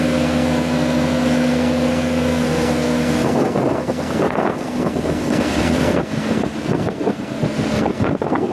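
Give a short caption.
A heavy vehicle's engine running steadily at a constant speed.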